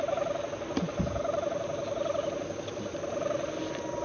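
Kite hummer (sendaren), a bamboo bow strung with a taut ribbon, droning in the wind with a steady, wavering hum. A brief knock sounds about a second in.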